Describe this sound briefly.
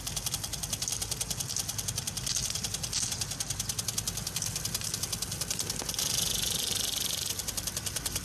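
ATOM 15 impact sprinklers running, their swinging arms ticking rapidly and steadily as the water jets spray.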